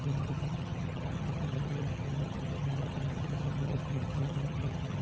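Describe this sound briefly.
Airliner cockpit noise in flight: a steady low rush of airflow and engine drone, with a faint constant hum above it.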